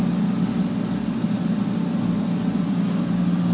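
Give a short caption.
A steady low mechanical hum with a faint hiss over it, unchanging throughout.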